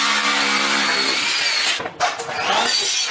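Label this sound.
drill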